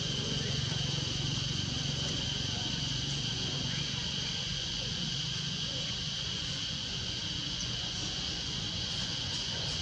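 Steady chorus of insects, a continuous high buzzing that holds level throughout, with a faint low hum underneath that is stronger in the first half.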